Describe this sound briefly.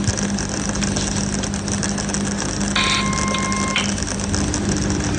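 A high-voltage electric arc of about 40,000 volts between electrodes in a boiling flask, fired in short pulses by a microcontroller.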